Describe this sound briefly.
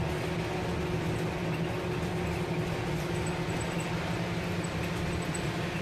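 Alexander Dennis Enviro 400 double-decker bus on a Scania N230UD chassis under way, heard from the upper deck: steady diesel engine drone and road rumble, a faint whine that slowly falls in pitch, and light rattles from the interior fittings.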